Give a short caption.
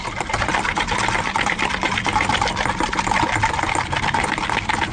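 Dalgona coffee mixture whipped by hand in a small stainless steel bowl: a metal whisk rattling fast and steadily against the bowl.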